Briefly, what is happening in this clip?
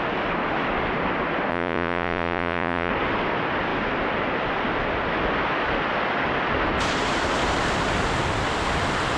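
Rushing water of a river rapid, a steady noise.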